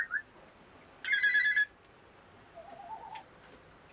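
African grey parrot whistling: two quick rising whistles, then a loud half-second warbling trill about a second in, and a fainter wavering lower note near the end.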